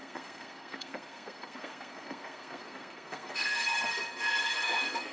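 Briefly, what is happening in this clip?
SNCF Corail passenger coaches rolling slowly through station tracks, wheels clicking over rail joints and squealing high on the curves and points. Several sharper squeals stand out.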